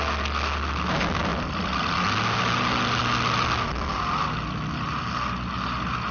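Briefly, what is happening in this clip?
Demolition derby car engine running loud through open, straight-up exhaust stacks, revving up and down.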